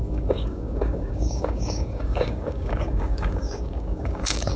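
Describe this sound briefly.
Close-miked eating by hand: wet chewing and mouth smacks on mutton curry and rice, many small clicks with several louder noisy bursts.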